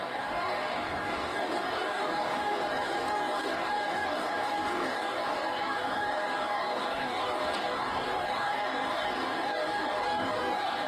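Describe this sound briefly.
Small metal lathe running at a steady speed, its motor giving a steady whine of several tones.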